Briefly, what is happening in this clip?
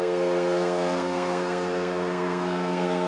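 Engine-driven ducted fans of a personal VTOL hover platform running steadily at hover power, one constant pitch with slight wavers.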